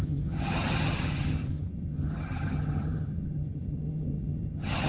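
A person breathing heavily in three long breaths of about a second each, over a steady low rumble of wind on the microphone.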